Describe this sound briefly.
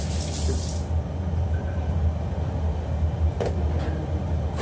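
Steady low rumble at a lit gas stove while an empty wok heats over the flame, with a few light clicks and knocks scattered through it.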